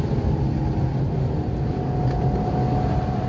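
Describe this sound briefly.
2016 Holden Commodore SS's 6.2-litre V8 engine heard from inside the cabin under hard track driving, its pitch rising and falling through the gears and corners, over steady tyre and road noise.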